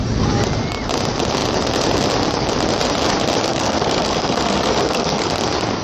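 Fireworks: a dense, continuous crackling and fizzing from a burst of crackling stars. It swells about half a second in and stays loud.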